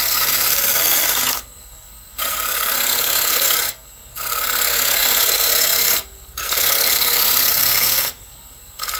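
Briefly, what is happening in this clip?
Turning tool cutting a spinning ash bowl blank on a Laguna Revo wood lathe: a loud, steady rushing scrape while the tool is in the cut.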